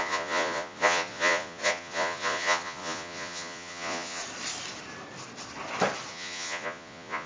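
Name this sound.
paper folding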